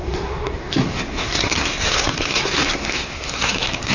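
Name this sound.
plastic bag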